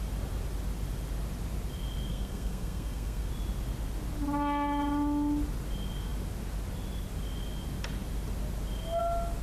Mladinska, Maribor, Slovenia - late night creaky lullaby for cricket/13
cricket outside, exercising creaking with wooden doors inside